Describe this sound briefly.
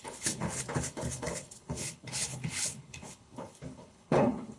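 Hand scrubbing and rubbing on a greasy engine part to clean off old, hardened black oil. It comes in spells, with a few sharp knocks.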